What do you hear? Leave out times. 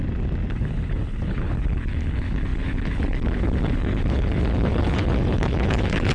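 Suzuki V-Strom motorcycle's V-twin engine running at speed under heavy wind rush on the helmet camera's microphone.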